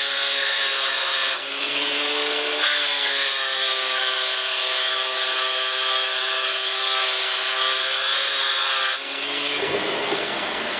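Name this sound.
grinder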